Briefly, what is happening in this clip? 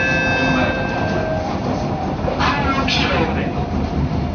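Inside an SMRT C151A metro train running along the track.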